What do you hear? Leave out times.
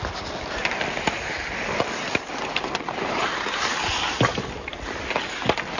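Ice hockey skate blades scraping and carving across rink ice, with sharp clacks of hockey sticks striking the puck, the ice and each other.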